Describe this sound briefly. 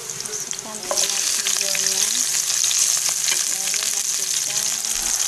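Sliced carrot, sweet corn and chili stir-frying in hot oil in a pan, sizzling steadily with light taps and scrapes of a metal spatula.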